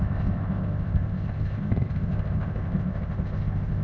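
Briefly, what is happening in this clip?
Wind buffeting the microphone: a loud, steady low rumble, with a fainter rushing hiss like floodwater.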